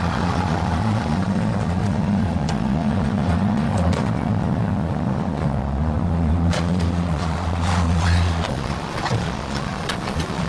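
Street traffic with a vehicle engine running that stops about eight and a half seconds in, and several sharp door clunks in the second half as a van's rear doors are opened.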